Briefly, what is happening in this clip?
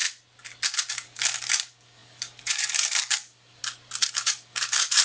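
A 3x3 speedcube being turned very fast during a timed solve: rapid runs of plastic clicking and clacking in quick bursts with brief pauses between them.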